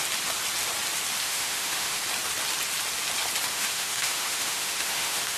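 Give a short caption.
Steady rain falling: an even hiss with a few louder single drops standing out.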